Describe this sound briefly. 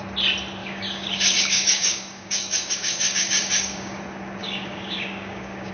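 Budgerigars in a nest box.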